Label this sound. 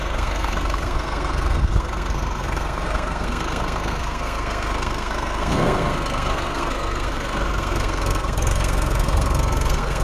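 diesel engine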